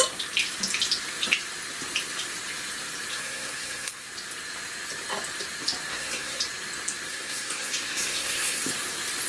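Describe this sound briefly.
Batter-coated aubergine slices deep-frying in hot oil in an iron karahi.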